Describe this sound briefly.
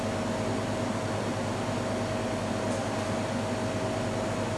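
Steady electrical hum and hiss with one constant mid-pitched tone.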